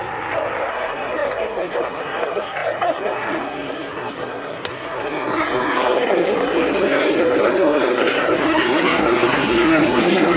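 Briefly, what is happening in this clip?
Hunting Percival Piston Provost T.1's Alvis Leonides nine-cylinder radial engine at full take-off power.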